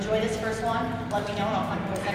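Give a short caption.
Indistinct voices of a group talking in a large hall, over a steady low hum.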